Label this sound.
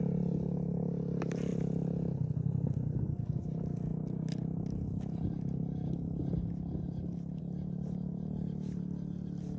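vehicle engine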